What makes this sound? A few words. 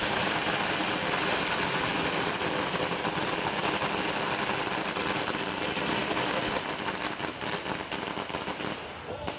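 firecrackers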